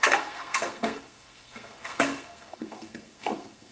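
Hard plastic clicks and knocks from handling the Jeep Wrangler JK's taillight wiring plugs in the taillight opening: several sharp ones in the first second, a strong one about two seconds in, then lighter taps.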